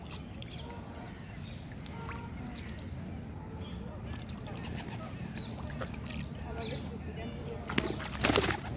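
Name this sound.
pigeon wings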